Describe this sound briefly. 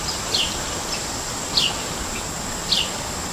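Birds chirping.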